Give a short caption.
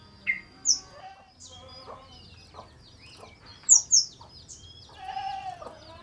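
Female sirdung, the cipoh or common iora, calling from its cage: a varied run of short sharp chirps and quick rattling trills, with pauses between bursts. A steady thin high whine runs underneath.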